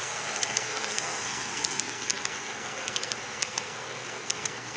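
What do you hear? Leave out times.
KATO N-gauge Tokyu 7000 series model train running past on its track. A soft rolling hiss swells as it approaches and fades as it leaves, over a run of light clicks from the wheels crossing the rail joints.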